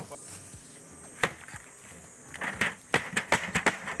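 Wooden beehive boxes being handled and set down: a single knock about one and a half seconds in, then a quick run of clattering knocks of wood on wood in the second half.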